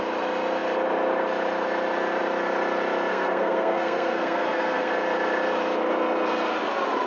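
CFMoto ATV engine running steadily at low speed as the quad is ridden, an even drone with no change in pitch.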